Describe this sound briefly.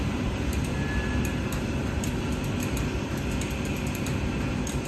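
Steady low hum of a TV-panel laser repair machine at work, with faint, irregular light ticks scattered through it.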